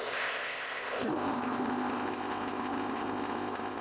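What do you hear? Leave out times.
QTJ4-26A semi-automatic concrete block-forming machine running with a steady mechanical hum.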